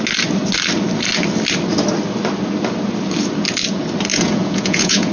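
Salt and pepper mills being twisted over a skillet of shredded cabbage, giving a series of short, gritty grinding bursts as the vegetables are seasoned.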